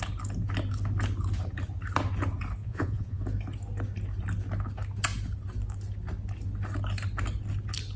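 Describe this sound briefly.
Close-miked chewing and biting of sauced chicken wings: wet mouth sounds with many short, sharp clicks scattered throughout, a few of them louder, over a steady low hum.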